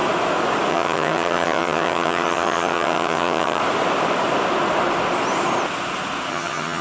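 Steady outdoor rushing noise with a few faint high chirps. The noise drops a step in level about five and a half seconds in.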